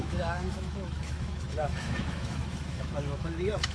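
A vehicle engine running steadily at idle, a low rumble under people's voices, with a sharp click just after the start and another near the end.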